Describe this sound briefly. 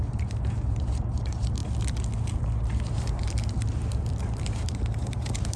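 Packaging wrapper of a bagged bare-root raspberry plant crinkling as hands work it open along its crease.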